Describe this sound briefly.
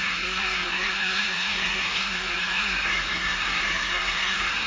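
Rotax engine and pusher propeller of a powered parachute running steadily in flight.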